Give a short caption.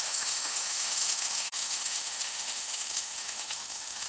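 An egg frying sunny-side up in hot oil in a pan.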